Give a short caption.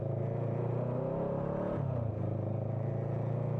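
Motorcycle engine idling with a steady pulsing beat.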